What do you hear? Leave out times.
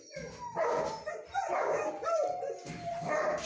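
A dog whining and yipping in a series of high-pitched cries.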